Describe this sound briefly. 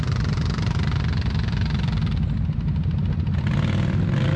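ATV engine running under way, its pitch rising and falling with the throttle.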